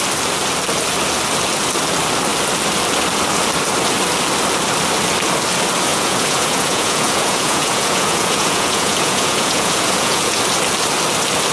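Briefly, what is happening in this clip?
A steady, even hiss like falling rain, with faint scattered ticks.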